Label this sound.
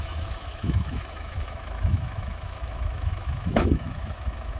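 tractor engine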